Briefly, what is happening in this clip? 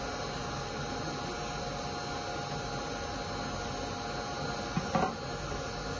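A steady, loud mechanical hum with a whooshing noise underneath runs throughout. Small parts knock a few times.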